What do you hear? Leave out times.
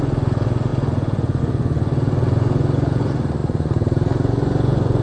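Honda Astrea Star's small single-cylinder four-stroke engine running under way, a steady motorcycle engine sound heard from on the bike.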